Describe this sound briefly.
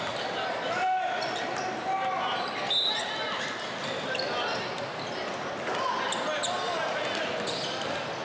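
Basketball being dribbled on a hardwood gym floor, amid voices of players and onlookers, all echoing in a large indoor hall.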